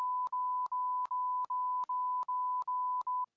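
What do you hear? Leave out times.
Censor bleep: a steady, loud, high-pitched beep tone laid over a long run of swearing.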